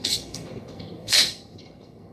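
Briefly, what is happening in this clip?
Plastic vacuum cleaner hose and attachment parts clicking and knocking as they are handled and fitted together.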